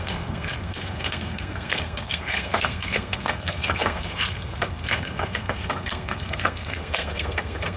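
Blue painter's tape crackling and clicking as it is handled and wrapped around wire ends, in quick irregular crinkles, several a second.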